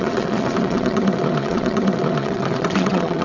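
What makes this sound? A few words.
boat engine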